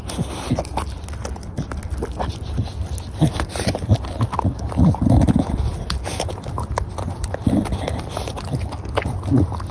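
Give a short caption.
Staffordshire bull terrier gnawing on a raw pork trotter.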